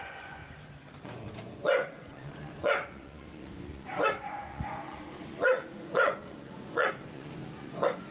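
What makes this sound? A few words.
dog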